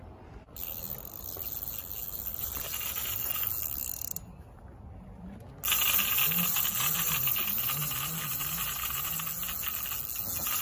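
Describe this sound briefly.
Fishing reel's drag buzzing as a hooked catfish pulls line off the spool, in two long runs with a short pause between.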